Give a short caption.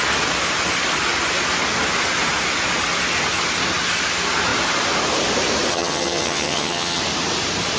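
Istobal M'Start rollover car wash scrubbing a car with its rotating brushes under water spray: a steady rush of spraying water and slapping brush bristles.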